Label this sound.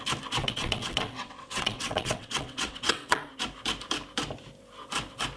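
knife chopping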